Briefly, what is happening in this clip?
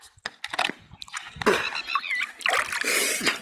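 A wet cloth bag holding freshly caught fish being handled and rummaged through: irregular wet splats, slaps and rustles.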